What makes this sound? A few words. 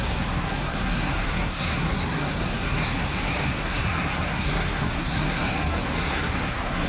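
keyboard clicks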